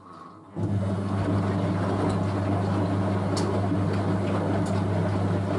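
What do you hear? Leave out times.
Hoover A3060 front-loading washing machine on its final rinse: after a brief lull.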